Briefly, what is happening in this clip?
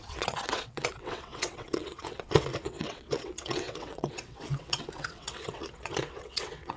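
Crisp nougat crackers crunching as several children bite into them and chew, a dense, irregular run of crunches and small cracks.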